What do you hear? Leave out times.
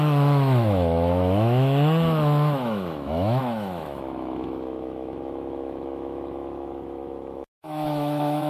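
Two-stroke petrol chainsaw cutting through tree trunks at full throttle, its engine pitch dipping again and again as the chain bogs down under load in the wood.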